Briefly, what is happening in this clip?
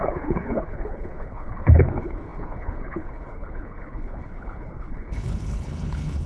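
Slowed-down, muffled sound of water from a burst water balloon splashing and running over concrete.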